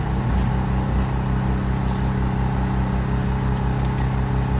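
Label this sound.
pressure washer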